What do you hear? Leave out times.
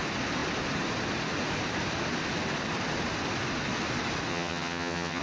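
Steady rushing of the Brooks River's white water at Brooks Falls, an even hiss with no separate splashes standing out.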